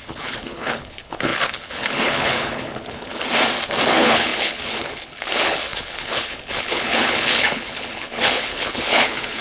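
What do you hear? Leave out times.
Soapy car wash sponges squeezed and rinsed in water.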